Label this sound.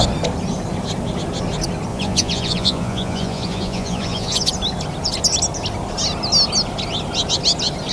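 crow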